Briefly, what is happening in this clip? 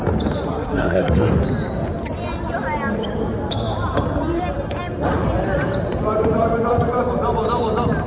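Basketball being dribbled on a hardwood court, with repeated bounces, alongside players' calls and voices in a large hall.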